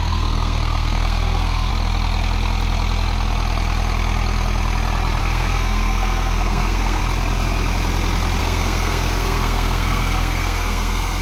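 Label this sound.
tractor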